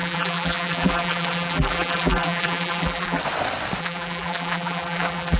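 Steady rain hissing down, with a few single heavy drops tapping loudly close by. The rain eases slightly about two and a half seconds in.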